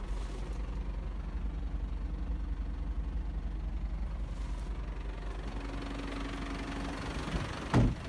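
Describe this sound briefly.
Isuzu truck's 4K diesel engine idling steadily with a low, even hum.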